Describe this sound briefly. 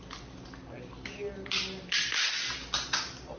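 Small plastic tub of avocado spread being opened.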